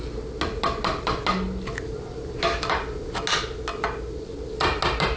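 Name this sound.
screwdriver tapping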